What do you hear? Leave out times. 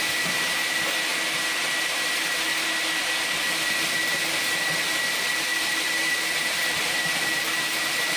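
KCL industrial vacuum cleaner running steadily, its corrugated hose sucking up compost from a wheelbarrow: a constant rush of air with a steady high whine over it.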